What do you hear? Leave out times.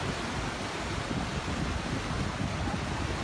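Steady rush of water from the waterfall and river rapids, with a low rumble of wind on the microphone.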